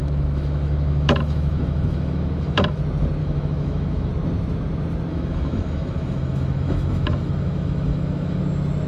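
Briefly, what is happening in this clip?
Cabin sound of a KiHa 40 diesel railcar under way: the steady low drone of its diesel engine and running gear.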